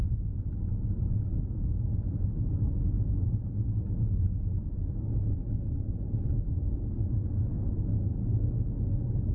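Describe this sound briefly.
Steady low rumble of a car driving along a road, its engine and tyre noise heard from inside the cabin.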